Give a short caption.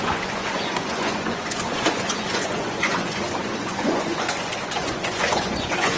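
Fillet knife cutting through a fish on a wooden board, with irregular scrapes and clicks, over a steady wash of water noise.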